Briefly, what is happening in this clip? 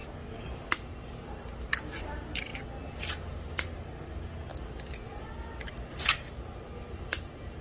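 Eggshells cracking as eggs are broken one after another into egg-bread molds: about a dozen sharp, irregular cracks and clicks.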